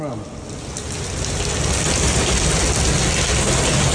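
Water from a burst pipe pouring down and splashing onto a flooded floor: a dense, steady patter and rush that grows louder. A brief voice sounds at the very start.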